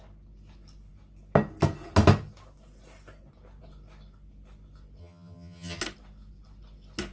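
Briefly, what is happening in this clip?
Close-up eating sounds: scattered clicks and knocks of fingers and food against a plate.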